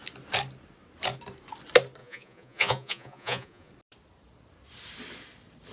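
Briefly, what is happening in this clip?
Hands squishing and stretching slime.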